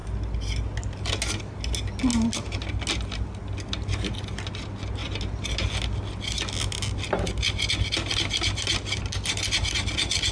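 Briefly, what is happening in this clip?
Metal spoon scraping against a steamed mussel shell.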